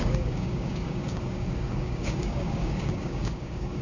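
Airbus A320 heard from inside the cabin, taxiing with its IAE V2527 engines at idle: a steady low rumble with a faint hum above it. A few light clicks and rattles come through it.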